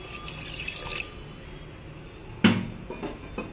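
Water poured from a glass into a pressure cooker holding mutton pieces, followed about two and a half seconds in by a sharp knock and a few lighter taps.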